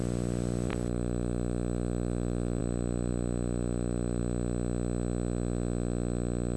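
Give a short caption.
Steady electrical hum with a stack of even overtones on the videotape's soundtrack.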